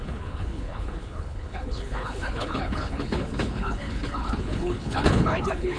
refrath, siebenmorgen, marktplatz, biomarkt
früher morgen, betrieb auf dem wöchentlichen biomarkt, stimmen, fahrradständer, tütenknistern aus- und einladen von waren
soundmap nrw - social ambiences - sound in public spaces - in & outdoor nearfield recordings